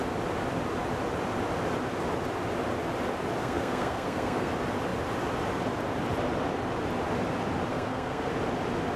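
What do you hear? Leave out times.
Steady, loud running noise of a Montreal Metro MR-73 rubber-tyred subway train, heard from inside the car as it travels underground.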